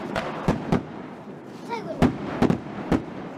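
Firework shells bursting overhead: a quick, uneven series of about seven sharp bangs.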